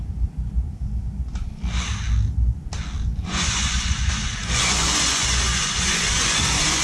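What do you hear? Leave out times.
Electric hand drill, first given a few short trigger bursts.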